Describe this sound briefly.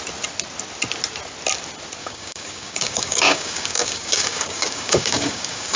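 Scattered small, sharp clicks and ticks of metal pliers gripping and prying a spent bullet out of a pine 2x4, with light knocks of the boards being handled.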